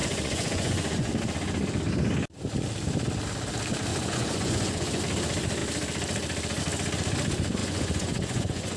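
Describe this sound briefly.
Motorcycle engine running under way on a rough dirt road, with a steady dense rumble.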